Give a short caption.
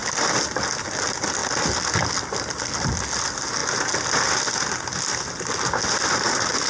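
Large clear plastic bag crinkling and rustling as a trolling motor is pulled out of it.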